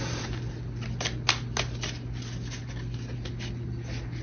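A deck of Ogham oracle cards being shuffled by hand: faint, irregular soft card snaps and slides, over a low steady hum.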